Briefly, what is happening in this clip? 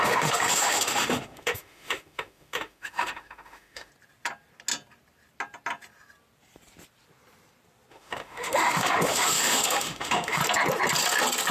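5 hp Briggs & Stratton engine cranked over on its recoil pull-starter in three spells, with its spark plug out and grounded on the cylinder head for a spark test, so it turns over without firing. Scattered clicks come in the pauses between pulls.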